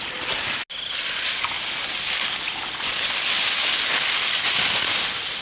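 Rustling of plant stalks over a steady high-pitched hiss, with a louder swish about four and a half seconds in. The sound cuts out for an instant about half a second in.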